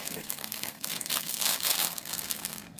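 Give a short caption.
Plastic wrapper of a trading card pack crinkling and crackling as it is opened and handled.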